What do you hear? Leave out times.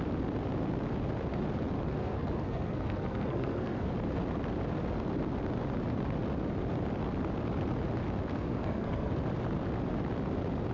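Motorcycle cruising at steady highway speed, heard from a camera on the bike: a constant rush of wind buffeting and road noise, low and unchanging, with no gear changes or speed changes.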